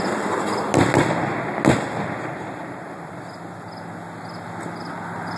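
Aerial fireworks going off about a mile away: three sharp bangs close together about a second in, each trailed by a short echo.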